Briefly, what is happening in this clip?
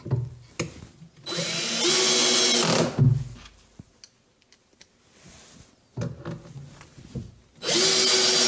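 Ozito cordless drill-driver running in three short bursts, driving short screws through a steel corner bracket into the cabinet panel.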